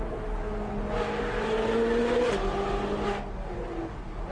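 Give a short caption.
Ferrari 458 Speciale's V8 with a Fi aftermarket exhaust, heard from inside the cabin, pulling hard on a mountain road. The revs climb.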